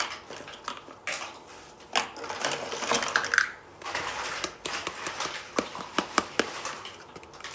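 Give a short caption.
Small plastic toy kitchen pieces being handled, a string of light clicks, taps and clatters as the parts knock together.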